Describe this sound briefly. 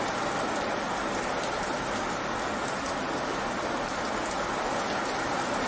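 Rain falling fast on wet pavement.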